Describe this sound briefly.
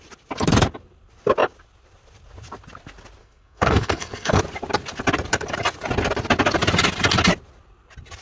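Several bursts of scraping on the sheet metal of a 1953 Chevy truck cab.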